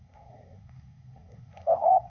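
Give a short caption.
Spotted dove cooing.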